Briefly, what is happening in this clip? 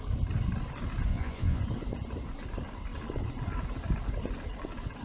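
Wind buffeting the microphone of a camera on a moving electric bicycle, mixed with tyre and road noise: an uneven low noise that swells and eases.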